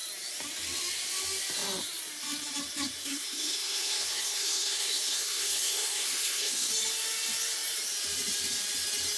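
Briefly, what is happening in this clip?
Foredom flex-shaft rotary tool with a Saburrtooth carbide burr grinding catalpa wood. Its motor whine dips and recovers in pitch as the burr bites.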